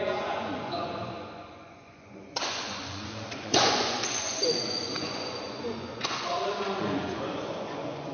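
Voices echoing in a large indoor badminton hall between rallies. A loud rushing noise comes in about two seconds in, jumps louder a second later and stops abruptly about six seconds in.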